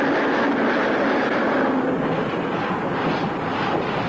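Roller coaster train running along its steel track at speed, a steady loud rushing noise heard from on board, easing slightly about halfway through.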